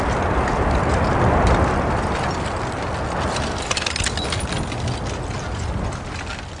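Deep rumbling of a volcanic eruption with a fine crackling of small pops about halfway through. The rumble slowly fades and drops away near the end.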